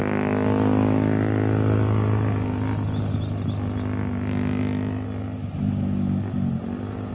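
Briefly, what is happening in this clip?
Road vehicles passing close by one after another.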